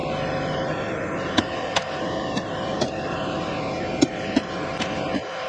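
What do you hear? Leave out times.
Telehandler engine running steadily. Over it come about a dozen sharp, irregularly spaced knocks from work at the garage gable.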